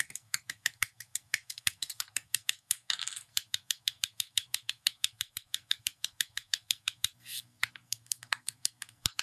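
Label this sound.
model kit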